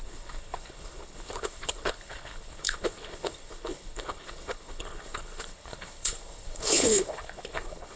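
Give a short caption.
Close-miked eating of spicy Korean bibim noodles: thin noodles slurped up, with a few loud slurps, and steady wet chewing and mouth clicks in between.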